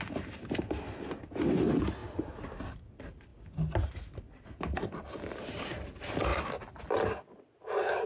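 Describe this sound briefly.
Packaging being handled by hand: a cardboard box and a zippered fabric accessory case rustling and scraping, with irregular sharp noises.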